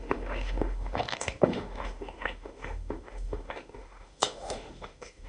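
A person chewing a mouthful of rice and curry eaten by hand, with irregular wet smacks and clicks of the mouth.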